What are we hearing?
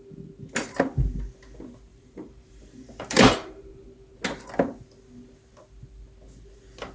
Sound effects > Objects / House appliances
DOORAppl-Samsung Galaxy Smartphone Copier, Open, Close Nicholas Judy TDC
A copier door opening and closing.
foley, open, Phone-recording